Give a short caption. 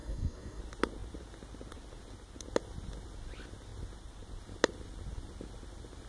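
Stick fire burning in a Silverfire rocket stove: a few sharp pops.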